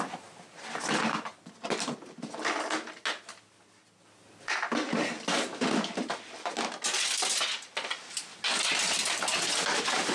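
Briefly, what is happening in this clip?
Rummaging through boxes of old fishing gear: irregular clatter, knocks and rustling as plastic tackle boxes, rods and other tackle are shifted and searched.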